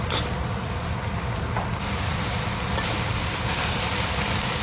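Bitter gourd leaves sizzling in hot oil in a wok while a metal spatula stirs and scrapes them, with a couple of sharp clicks at the very start and a steady low rumble underneath.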